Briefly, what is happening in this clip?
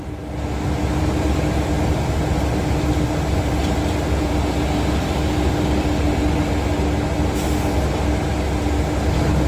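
Jacon concrete line pump and the concrete mixer truck running together, a steady heavy diesel-machinery drone with a constant hum.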